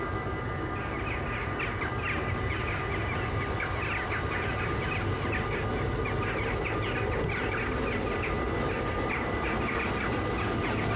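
Birds calling, many short crow-like calls in quick succession, over a faint steady high tone and a low rumble.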